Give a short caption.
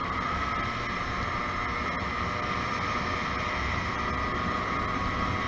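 Engine of a partly derestricted Motobi BS1 50 cc scooter running at steady cruising revs, a constant high drone, with a low rumble of wind and road noise beneath it.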